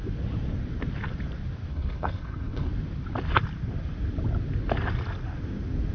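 Wind buffeting the microphone as a steady low rumble, with a few short, light clicks scattered through it.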